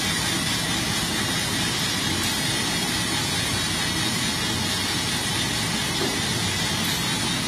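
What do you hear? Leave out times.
SHH-1600B2A automatic carton folder-gluer running steadily, its belts, rollers and drive making an even mechanical noise with a steady high whine.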